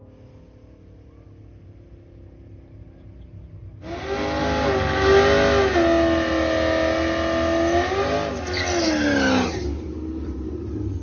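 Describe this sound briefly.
Chevrolet SS's 6.2-litre V8 doing a burnout.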